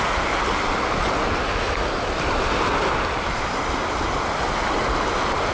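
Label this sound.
surf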